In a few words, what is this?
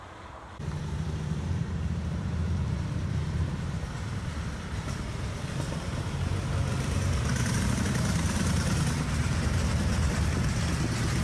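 motorcycles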